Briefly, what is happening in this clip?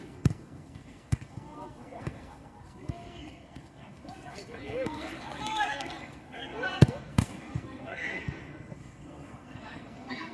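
A football being kicked on artificial turf: a handful of sharp thuds spread through the passage of play, with players shouting to each other in between.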